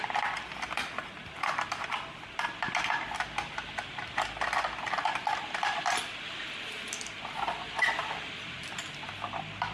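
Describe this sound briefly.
Clockwork toy car being taken apart with a small screwdriver: irregular clicks, taps and light clatter of the plastic body, metal parts and screws being handled and set down.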